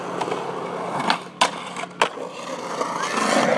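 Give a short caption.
Skateboard wheels rolling on concrete, swelling and fading over three runs, with sharp clacks of the board popping and slapping down during frontside blunt attempts on a concrete ledge. A steady low hum runs underneath.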